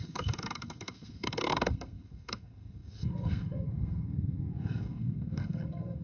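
Clicking and mechanical handling noise from the air rifle and scope, with a dense run of clicks in the first two seconds, where the caption calls for 37 clicks up on the elevation turret. From about three seconds in, a steady low rumble follows.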